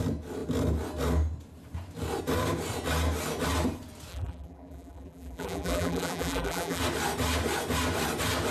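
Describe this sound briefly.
Handsaw cutting across a wooden beam: a few separate short strokes to start the cut, a short pause.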